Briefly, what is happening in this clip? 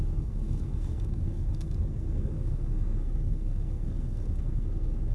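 Car running, heard from inside the cabin.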